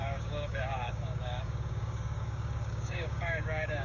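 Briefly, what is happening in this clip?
Lycoming IO-360 four-cylinder fuel-injected aircraft engine and propeller, having just caught on a hot start, running steadily at a fast idle of about 1100 RPM.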